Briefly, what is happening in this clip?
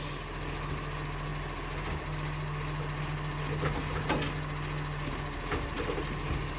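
Iveco side-loader garbage truck running at idle while its automated arm grabs and lifts a wheelie bin, with several short hisses of air and a few sharp clunks from the arm.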